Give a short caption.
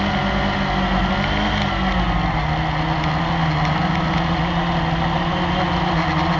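Blade 350QX quadcopter's four brushless motors and propellers buzzing steadily in flight, heard from the camera on board. The whine's pitch wavers up and down as the motor speeds change.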